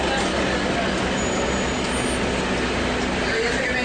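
Cabin of a New Flyer C40LF compressed-natural-gas city bus under way: the steady low drone of the engine and road noise, with a brief indistinct voice near the end.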